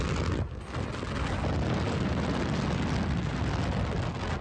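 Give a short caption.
Strong wind buffeting the microphone in gusts.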